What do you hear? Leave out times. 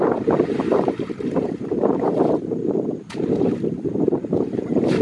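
Pond water sloshing and splashing as people wade through it waist-deep and move a basket and a plastic bucket in it, swelling and dipping unevenly, with a few sharp knocks along the way.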